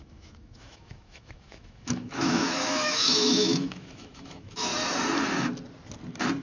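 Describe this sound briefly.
Rasping scrapes.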